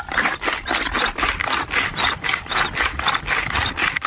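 Food being ground or chopped by hand: quick, even scraping and rubbing strokes, several a second, without a break.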